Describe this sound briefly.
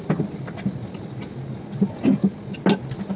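Irregular light taps and clicks of kitchen utensils against pans.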